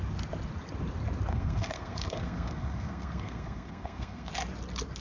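Ridgeback dog biting and chewing a raw tiger prawn, its shell crunching in about five short, sharp crunches spread through the moment.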